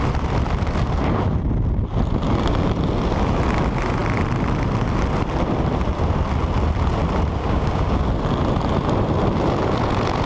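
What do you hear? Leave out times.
Wind rushing over the microphone during a descent under an open parachute canopy. It is a loud, steady buffeting noise, heaviest in the low end, with a few brief lulls.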